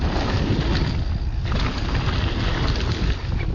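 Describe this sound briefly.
Mountain bike riding down a dry dirt forest trail: knobby tyres rolling and the bike rattling and knocking over bumps and roots, with wind rushing over the microphone.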